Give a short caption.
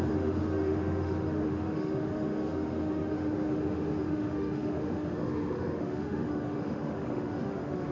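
Concrete mixer truck's diesel engine running and its tyres on the concrete road, heard from inside the cab as it drives along. The engine is a steady hum over road noise.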